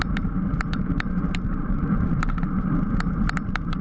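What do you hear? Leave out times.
Steady rush of wind on the microphone of a camera riding on a bicycle at race speed, with frequent small rattling clicks from the bike and mount over the road.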